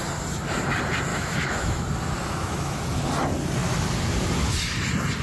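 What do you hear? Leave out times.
Handheld car-drying blower running, a loud steady rush of air over a low motor hum, blowing water off wet car paint.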